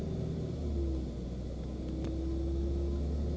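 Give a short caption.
LiAZ-5292.65 city bus running along a country road, its engine and road noise heard from inside the passenger cabin. The engine note is steady.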